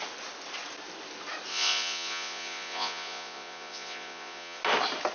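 A baking dish holding a metal bundt pan is handled out of the oven. There is a soft scrape about two seconds in, then two sharp knocks about half a second apart near the end as the dish is set down on the glass stovetop.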